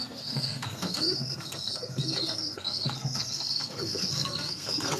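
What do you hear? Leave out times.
Domestic pigeons cooing repeatedly in a wooden nest box.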